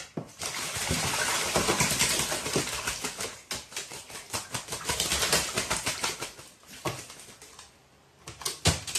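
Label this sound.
bird bathing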